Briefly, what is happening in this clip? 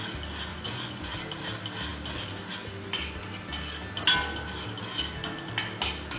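A spoon stirring minced garlic frying in oil in a small stainless steel saucepan, with repeated clinks and scrapes against the pan over a faint sizzle. Some clinks ring briefly. The garlic is being cooked only to golden, not browned.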